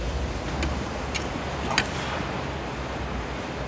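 A few short clinks and clicks of a loaded barbell with bumper plates being lifted from the floor to the shoulders, the sharpest about two seconds in, over a steady low rumble of room noise.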